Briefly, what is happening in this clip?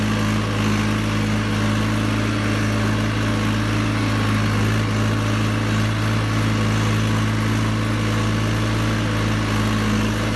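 Štore 404 tractor's diesel engine running at a steady speed while the tractor drives through mud, heard from the driver's seat.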